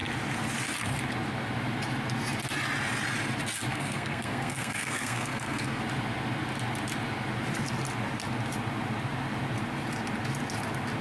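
A metal offset spatula scraping and tapping over baking paper on a metal tray, with scattered light clicks and rustles as chocolate sprinkles are pushed about, over a steady low hum.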